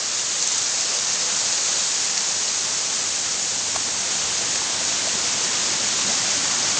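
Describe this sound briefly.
Waterfall rushing steadily, loud and close, with the sound stepping abruptly in level and tone a few times.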